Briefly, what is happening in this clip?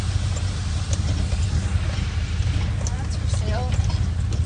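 Car heard from inside the cabin, driving slowly along a rough dirt road: a steady low rumble of engine and tyres that swells now and then, with occasional knocks and rattles from the bumps.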